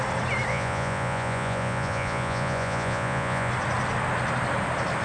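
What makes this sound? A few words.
outdoor ambience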